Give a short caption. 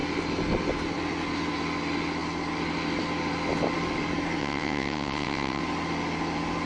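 A large farm tractor's diesel engine runs steadily as it pulls a three-point-hitch cable plough, a blade that slices through stony ground to lay underground cable.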